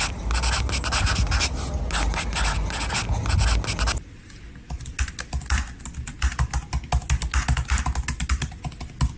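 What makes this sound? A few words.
pencil, keyboard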